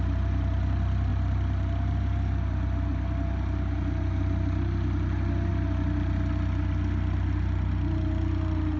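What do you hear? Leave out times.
Farm tractor engine running steadily while it pulls a tine cultivator through dry soil, with a steady whine over the low engine drone.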